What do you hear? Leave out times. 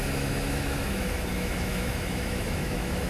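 Kymco Super Z 125 scooter's single-cylinder engine running under way, with steady wind and road noise on the microphone. The engine drone shifts in pitch a few times.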